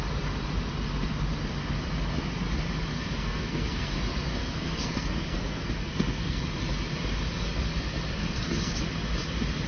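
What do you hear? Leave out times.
Queensland Rail Diesel Tilt Train passing.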